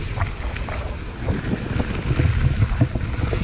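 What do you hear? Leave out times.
Wind rushing over the camera microphone and mountain bike tyres rolling on a dirt trail, with frequent clicks and rattles from the bike over bumps.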